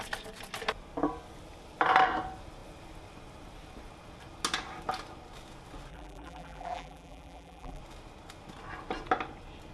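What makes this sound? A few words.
water tap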